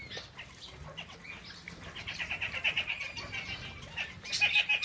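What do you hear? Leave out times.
Small aviary birds bathing in a shallow water dish: wings flapping and splashing in the water, mixed with short chirps and squawks.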